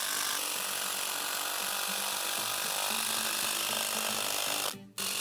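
Cordless impact driver running hard, driving long wood screws through one 2x4 into another; it stops for a moment about four and a half seconds in and starts again.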